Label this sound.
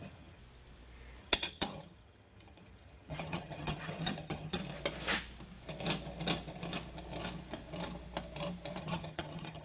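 metal rod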